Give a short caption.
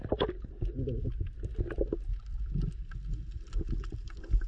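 Water heard by a camera held underwater: muffled sloshing and gurgling bubbles over a low rumble, with a few stronger gurgles and many scattered sharp clicks.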